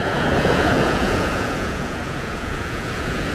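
Small Mediterranean waves washing onto a sandy beach: a steady rushing surf that eases slightly toward the end, with some wind on the microphone.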